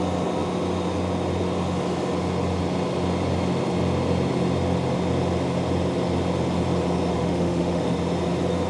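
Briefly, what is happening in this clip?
Ventrac 4520 compact tractor's engine running steadily while its Tough Cut mower cuts cattails and tall grass.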